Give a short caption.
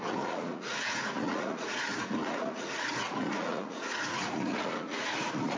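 Carbide-blade paint scraper drawn by hand across an old oak floor in quick repeated rasping strokes, taking off a rough old finish.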